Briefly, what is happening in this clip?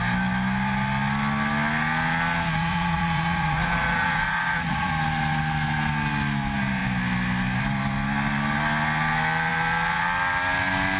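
2006 Triumph Daytona 675's three-cylinder engine at track speed, revs climbing and falling repeatedly through the bends, with quick breaks at gear changes, over a steady rush of wind and road noise.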